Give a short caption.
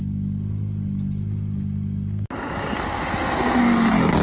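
A rally car's engine running steadily at low revs.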